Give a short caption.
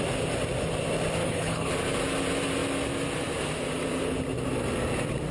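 Race car engine heard from an onboard camera at speed, its pitch climbing and dropping repeatedly through gear changes and lifts, over road and wind noise.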